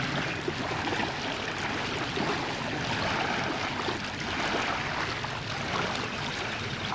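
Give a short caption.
Steady rushing, splashing noise of choppy lake water along the shore.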